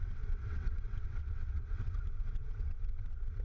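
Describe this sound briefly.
Wind buffeting a camera mounted low on the side of a lowered Mk3 VW Golf as it drives along, under steady tyre and road noise.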